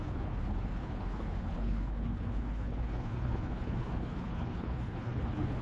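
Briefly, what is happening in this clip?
Steady low rumble of city road traffic.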